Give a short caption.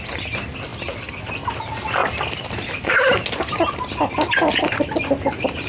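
A flock of chickens clucking steadily as they forage and peck, with a few short, louder sharp sounds scattered through.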